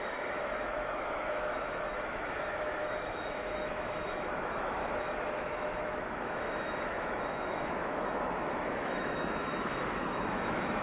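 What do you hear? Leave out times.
Airbus A350's Rolls-Royce Trent XWB turbofan engines running with a steady roar and a constant high whine.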